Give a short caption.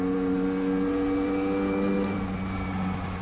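Vespa V50N's 50 cc two-stroke single-cylinder engine pulling the scooter along, its pitch rising steadily as it accelerates.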